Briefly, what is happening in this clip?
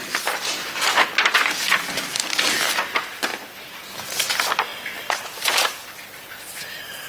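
Photographs being handled and laid down on a desk.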